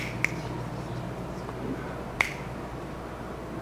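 Three sharp finger snaps: two in quick succession near the start and a third about two seconds later, over a quiet room.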